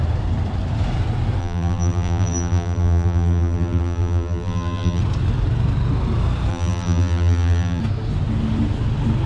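Street traffic on a busy town road: motorcycle and car engines running, a continuous low rumble with no break.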